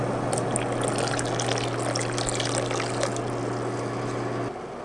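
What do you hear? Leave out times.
Water at a rolling boil in a pot, with water poured in from a measuring cup: bubbling and splashing over a low steady hum.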